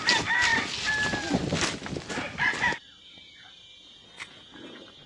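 A loud flurry of short bird calls, each rising and falling, that cuts off suddenly about two and a half seconds in. A much quieter stretch follows, with a single sharp click near the end.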